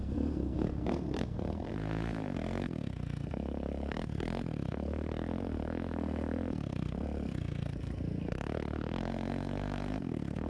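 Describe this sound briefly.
Yamaha Raptor 700R ATV's single-cylinder engine, fitted with an aftermarket exhaust, running loud under way on a dirt trail, its revs rising and falling with the throttle. Short knocks and clatter come through as the quad rides over bumps.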